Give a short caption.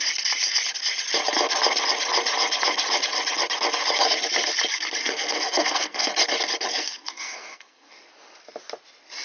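Wooden craft stick stirring orange washable paint in a paper cup, scraping round the sides and bottom in a steady wet rubbing.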